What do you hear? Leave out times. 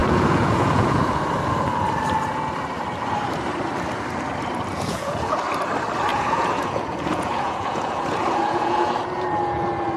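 Electric dirt bike's motor whining, its pitch rising and falling with speed, over wind rushing across the microphone.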